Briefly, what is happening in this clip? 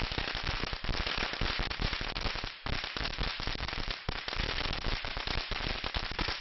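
Blackboxx Rapiator firecracker chain.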